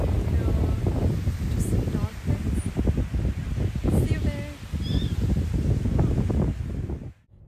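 Strong wind buffeting a phone microphone on a beach, a loud rumbling, gusty rush that stops abruptly near the end.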